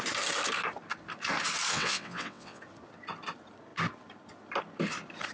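Plastic UPS casing being handled and pressed closed by hand: two scraping rustles in the first two seconds, then three short sharp clicks near the end.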